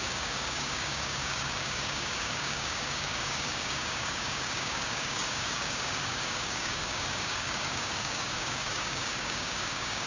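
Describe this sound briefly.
Hail falling steadily: a dense, even hiss of small hailstones hitting the ground and the pool.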